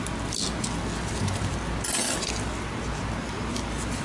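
Small clicks and clinks of a precision screwdriver against the plastic chassis and parts of a computer mouse being reassembled: one sharp click about half a second in, and a louder short rattle of clicks about halfway through.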